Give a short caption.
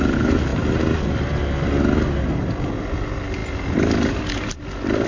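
Two-stroke enduro dirt bike engine revving up and down repeatedly as it is ridden off-road.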